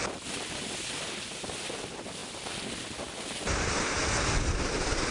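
Strong wind buffeting the microphone over waves breaking and washing against concrete tetrapods. The heavy wind rumble drops away shortly after the start and returns about two thirds of the way through, leaving mostly the hiss of surf in between.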